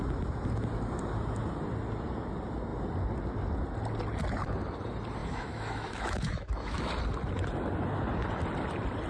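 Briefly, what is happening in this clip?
Ocean surf sloshing close against the microphone in waist-deep water, a steady rushing wash with rumble.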